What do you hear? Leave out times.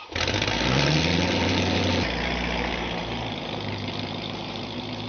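Land Rover Discovery 1's 3.9 V8 starting after months parked up.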